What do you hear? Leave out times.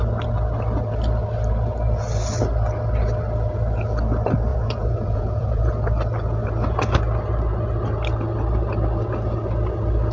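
Close-miked chewing and mouth sounds of someone eating pizza: scattered small clicks and smacks.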